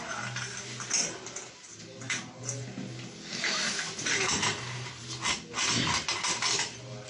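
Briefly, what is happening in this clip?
Pipe wrench clinking and scraping on a chrome wall-mixer leg as the leg is unscrewed from the wall fitting. The metal clicks and knocks come irregularly.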